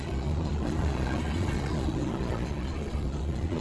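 Freight train covered hopper cars rolling past: a steady, loud low rumble of steel wheels on the rails.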